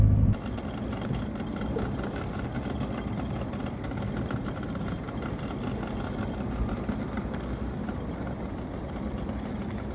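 A boat engine's steady low hum cuts off under half a second in. A small outboard motor then runs steadily, with water splashing and wind noise around it.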